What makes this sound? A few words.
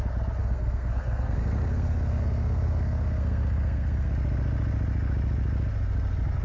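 motorcycle engine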